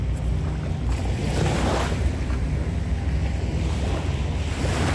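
Small waves breaking and washing up on a sandy shore, swelling twice, about one and a half seconds in and again near the end, over a low wind rumble on the microphone.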